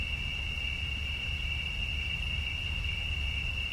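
Crickets trilling in one steady, unbroken high-pitched tone over a low background rumble.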